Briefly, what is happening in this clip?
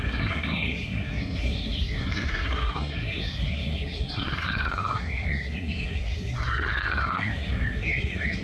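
A frog croaking.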